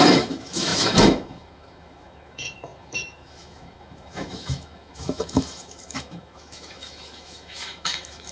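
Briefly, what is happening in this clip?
A chef's knife knocking and scraping on a cutting board as raw chicken breast is cut into small cubes. The strokes come irregularly.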